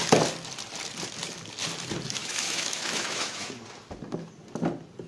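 Clear plastic film wrapping crinkling and rustling as it is pulled off a new toilet cistern. It dies down about four seconds in, with a few light knocks near the end.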